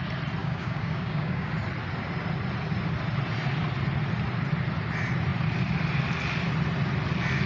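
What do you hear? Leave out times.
Steady background road traffic rumble with vehicle horns sounding now and then.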